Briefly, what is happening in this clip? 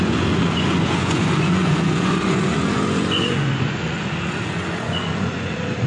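Road traffic.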